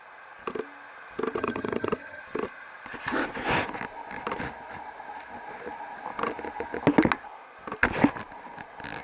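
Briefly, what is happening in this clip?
Scattered knocks and rustles from a handheld phone camera being moved and gripped.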